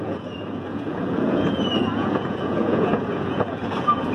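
Small park train running, heard from one of its open passenger cars: a steady rumble and rattle of the cars on the track, with a sharp click about four seconds in.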